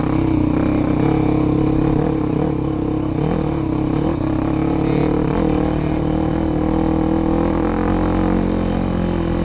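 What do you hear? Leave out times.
Enduro dirt-bike engine heard close up from on the bike, its pitch rising and falling again and again as the throttle is opened and closed over rough trail, with a few brief knocks.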